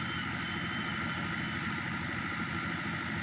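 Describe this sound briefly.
Fiat 640 tractor's diesel engine running steadily while driving a thresher, the engine and the thresher's drum and fan together making one loud, unbroken drone.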